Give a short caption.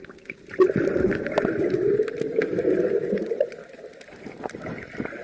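Muffled underwater sound from a camera in a waterproof housing: water gurgling and sloshing around the housing, with scattered small clicks.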